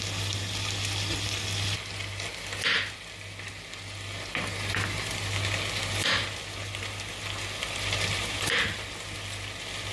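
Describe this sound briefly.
A kitchen knife chopping through a carrot onto a wooden cutting board.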